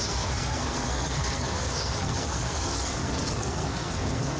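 Steady outdoor hiss in a snowy yard, with a few faint, short, high chirps and light ticks scattered through it.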